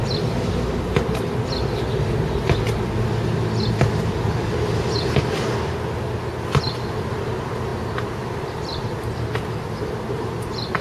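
A medicine ball slammed onto the ground, five sharp thuds about a second and a half apart. After that only faint knocks follow, over a steady low background hum.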